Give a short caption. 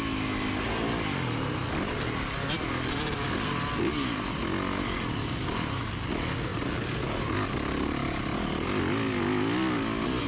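Yamaha two-stroke dirt bike engine being ridden hard.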